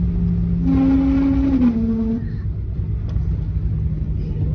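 Boeing 737-800 cabin noise during landing: a steady low rumble of the engines and airframe on the runway. A brief steady humming tone sounds about a second in and steps down slightly in pitch before fading.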